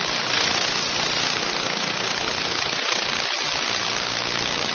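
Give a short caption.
Vibrating sieve machine with an ultrasonic mesh-cleaning system running, with a steady high hiss.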